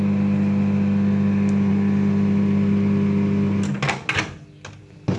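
LG microwave oven humming steadily as it heats, then cutting off about three and a half seconds in. A few clicks and a knock follow as the door is unlatched and opened.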